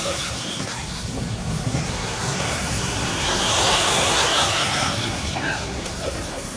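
Electric 1/10-scale 2WD off-road RC buggies racing: a high motor whine that swells as cars pass, loudest about halfway through, with voices underneath.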